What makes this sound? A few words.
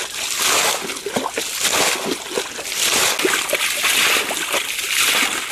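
water splashing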